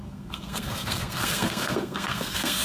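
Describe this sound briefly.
Flour-covered hands working flour into soft pizza dough in a ceramic bowl.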